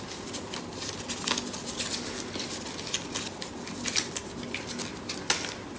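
Small folded paper slip being unfolded by hand: faint, irregular paper crinkling and crackling.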